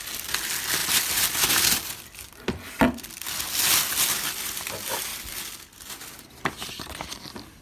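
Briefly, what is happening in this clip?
Clear plastic packaging bag crinkling and rustling as a work light is pulled out of a cardboard box, with a few knocks.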